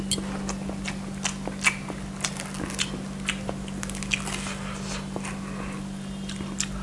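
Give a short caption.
Close-miked eating.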